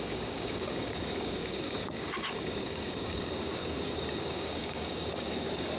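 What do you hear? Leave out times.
Steady sizzle of chip-crusted trout frying in a pan.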